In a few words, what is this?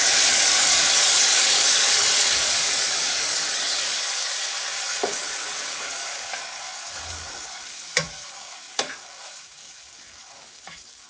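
sizzling pan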